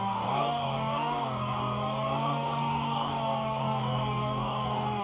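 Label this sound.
RC motor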